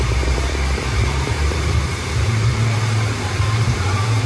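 A vehicle engine running steadily with a low hum.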